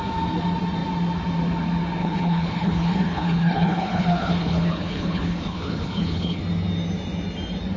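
Berlin S-Bahn class 481 electric multiple unit running past and moving away, with a steady low hum and whining tones that fall in pitch around the middle.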